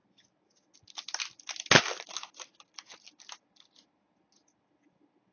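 Trading cards being handled and shuffled by hand: a quick run of crisp card clicks and crinkly rustles that peaks about two seconds in, then thins to a few faint ticks.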